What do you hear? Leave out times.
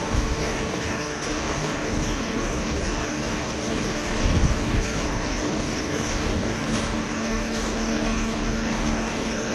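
A horizontal cardboard baler line and its inclined feed conveyor running: a steady mechanical hum with a few held tones in it.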